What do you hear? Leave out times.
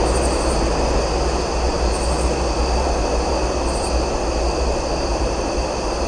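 Tail end of a Norfolk Southern double-stack intermodal freight train rolling past, the cars running loud over the rails.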